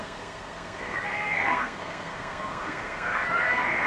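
Two faint, pitched underwater animal calls as heard through submarine sonar: a short arching call about a second in, then a longer, slightly rising one near the end.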